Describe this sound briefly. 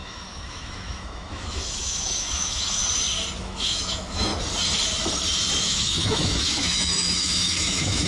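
A train approaching and running past close by, its wheels squealing with high whines over a steady rumble and a repeated clatter of wheels over the rail joints.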